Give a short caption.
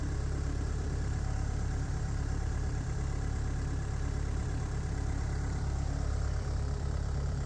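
Case 450 skid steer's four-cylinder diesel engine idling steadily, heard close up at the open engine compartment.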